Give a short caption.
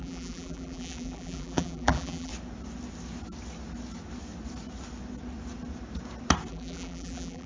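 Hands pushing and smearing sweet pastry dough across a granite countertop, a faint scraping rub repeated stroke after stroke.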